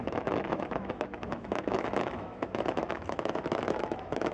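Aerial fireworks display: a dense barrage of sharp cracks and pops, several a second, from crackling shells bursting over the river.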